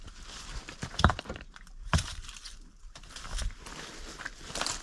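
Scattered footsteps and knocks on stony, gravelly ground, the two sharpest about one and two seconds in.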